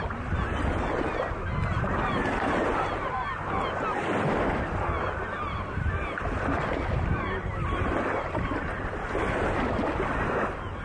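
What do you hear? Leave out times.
A continuous din of many waterbirds calling, as from a nesting colony, over small waves lapping on a sandy shore and wind on the microphone.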